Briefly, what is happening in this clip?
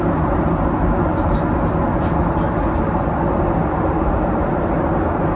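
Steady cabin noise of a Boeing 777-300ER airliner in flight: an even, unchanging rush of airflow and engine noise, with a few faint small clicks.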